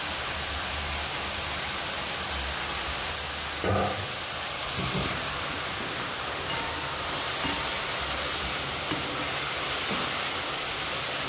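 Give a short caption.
Mushrooms sizzling as they stir-fry in a metal wok, a steady hiss with a few knocks and scrapes of the spatula against the pan.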